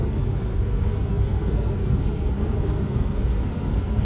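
Road noise inside an electric Tesla's cabin while driving on a rain-soaked road: a steady low rumble with an even hiss of tyres on wet pavement.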